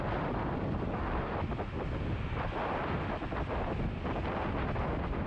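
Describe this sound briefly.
Loud, steady wind rushing over the microphone of an electric scooter riding along a road at speed, swelling and easing a little. There is no engine sound.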